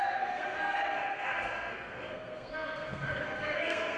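Coaches and spectators shouting in a large gym, the voices high and echoing, with a few dull thumps from the wrestling mat.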